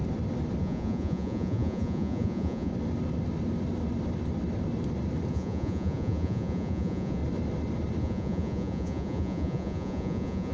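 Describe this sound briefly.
Steady cabin noise of a jet airliner climbing after takeoff: constant engine roar and rushing air heard from inside the cabin, with a faint steady hum underneath.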